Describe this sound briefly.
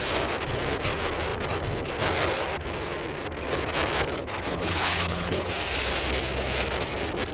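Strong wind buffeting the microphone, rising and falling in gusts.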